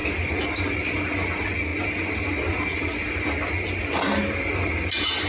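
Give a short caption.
Metal cooking utensil clinking against a frying pan and plate while pişi are fried and lifted out of the oil.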